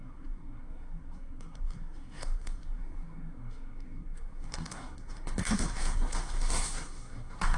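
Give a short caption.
Plastic wrapping torn and crinkled as a sealed box of hockey trading cards and its packs are ripped open.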